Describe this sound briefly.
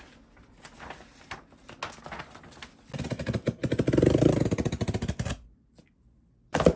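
A cardboard box being opened and unpacked by hand: packing tape ripped off, flaps and crumpled packing paper handled, and plastic food bags rustling as they are lifted.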